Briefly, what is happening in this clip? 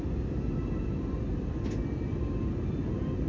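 Cabin noise of an airliner in flight, heard from inside the cabin: a loud, steady low rumble of the engines and rushing air.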